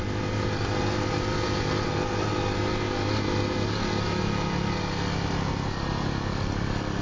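Motorcycle engine running steadily at low speed while the bike rolls down a road, a constant low engine note.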